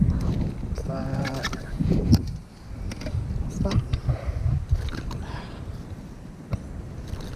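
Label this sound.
wind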